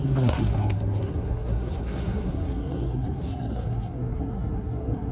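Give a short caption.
Outdoor background noise: a steady low rush.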